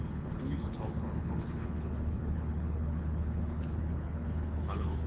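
Cabin noise of a Škoda car driving at motorway speed: a steady low rumble of engine and tyres with road noise above it.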